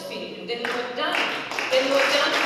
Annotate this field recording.
THEMEN DER AKTUELLEN STUNDE, 1. Wer gegen wen? Kultur - Kommerz – Stadtentwicklung (GAL), 2. Schwarz-grüne Haushaltsakrobatik - statt klarer Informationen planloser, Aktionismus (DIE LINKE), 3. Für ganz Hamburg - stadtverträgliche Entwicklung des Gängeviertels (CDU), 4. Gängeviertel - Stadtentwicklungspolitik nach dem Motto „Alles muss raus“ (SPD)